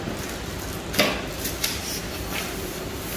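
Steady room hum with a few faint clicks and one sharper knock about a second in.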